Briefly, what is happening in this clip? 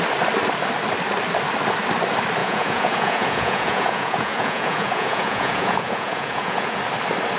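Muddy stream pouring over small cascades: a loud, steady rush of flowing water.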